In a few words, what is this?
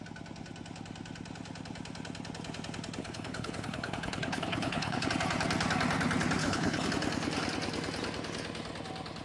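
vehicle engine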